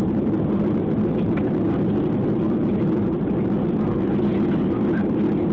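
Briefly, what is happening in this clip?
Airliner cabin noise during landing: a steady, loud rumble of jet engines and airflow with a low drone.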